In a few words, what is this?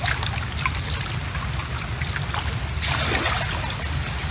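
water splashing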